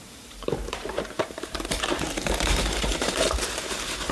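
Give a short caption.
Shrink-wrapped cardboard hobby boxes of trading cards being unwrapped and opened by hand.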